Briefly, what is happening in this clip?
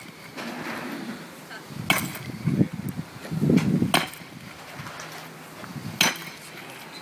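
Heavy hammer striking a steel tent stake to knock it loose from the ground.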